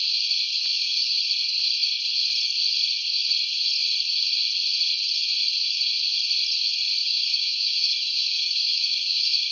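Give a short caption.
Steady, high-pitched chorus of insects trilling without a break, with a fast even pulsing in it.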